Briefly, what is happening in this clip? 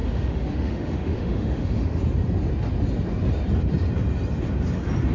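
A freight train of covered hoppers and tank cars rolling steadily past, a continuous rumble and clatter of steel wheels on rail.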